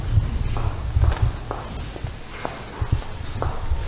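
Footsteps on a tiled church floor, irregular knocks a few times a second, over a low rumble from the handheld camera being moved.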